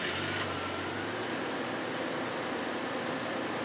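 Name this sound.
car engine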